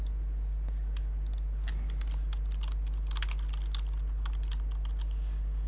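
Typing on a computer keyboard: a run of irregular light key clicks, over a steady low hum.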